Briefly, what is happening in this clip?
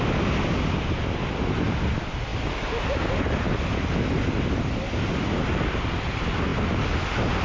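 Small surf breaking and washing up a sandy shore, with wind buffeting the microphone in a steady low rumble.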